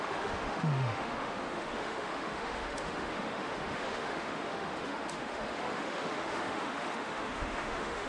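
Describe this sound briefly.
Steady rushing of a fast, shallow river riffle running over rocks.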